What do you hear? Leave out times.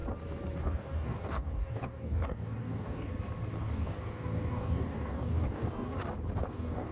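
Motorboat engine running steadily at speed, a constant low hum.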